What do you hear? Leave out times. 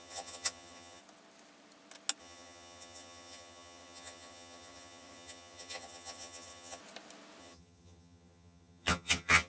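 Small sharp clicks and taps of a precision screwdriver and loose metal and plastic parts handled inside an open laptop.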